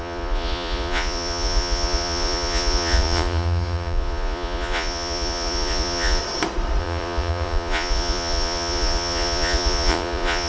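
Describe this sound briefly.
Jewelry laser welder (100-joule LaserStar iWeld) firing single shots as 14K yellow gold filler wire is melted onto an earring post: sharp, irregularly spaced clicks, a high steady whine that switches on and off, and a few low thumps.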